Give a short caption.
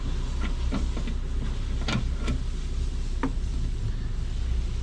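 Plastic retaining clips being pried out of a 2019 Kia Rio's trunk lid trim panel: scattered sharp clicks and knocks at irregular intervals, over a steady low rumble.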